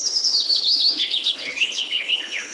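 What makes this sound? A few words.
bird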